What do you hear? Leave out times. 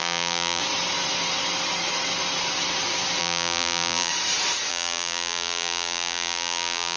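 Band sawmill blade ripping lengthwise through a thick teak beam, a steady saw-and-motor noise that runs on without a break.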